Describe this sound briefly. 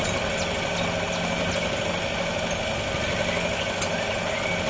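Air compressor running steadily while pumping up the pit bike's tyres.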